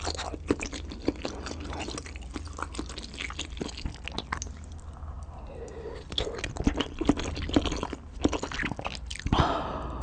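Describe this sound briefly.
Close-miked wet chewing and mouth sounds of a person eating ham and sausage from budae-jjigae (Korean army stew), with many small wet clicks and crackles.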